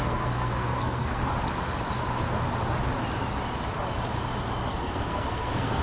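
Steady low rumble of running engines, like road traffic, with a faint steady high hum above it.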